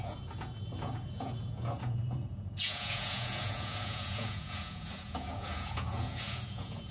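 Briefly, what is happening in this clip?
Water poured into semolina roasted in hot ghee.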